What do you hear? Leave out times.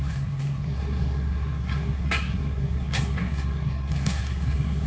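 Machine engine, most likely the cherry picker's, running steadily.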